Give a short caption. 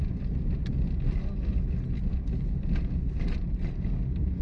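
Vehicle on the move: a steady low rumble of engine and road noise while driving.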